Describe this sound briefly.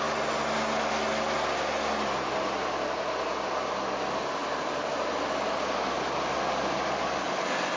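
Fendt 724 Vario tractor's six-cylinder diesel working a buckrake through maize silage, its engine note shifting with load several times, with a thin high whistle that rises and falls.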